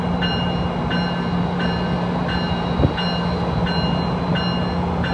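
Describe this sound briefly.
Amtrak Pacific Surfliner train behind a Siemens Charger diesel locomotive rolling slowly into the station.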